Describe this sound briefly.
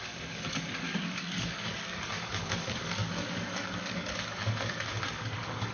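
Bachmann Ivatt 2MT OO gauge model tank locomotive running on its track under DC power, on a test run after a drivetrain repair.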